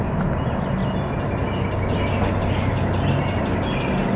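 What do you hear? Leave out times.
Steady outdoor background with a low mechanical hum, and small birds chirping on and off high above it.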